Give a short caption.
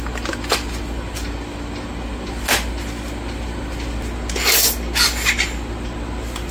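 Scattered small clicks and taps of objects being handled.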